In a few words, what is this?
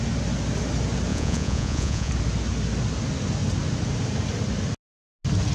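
background noise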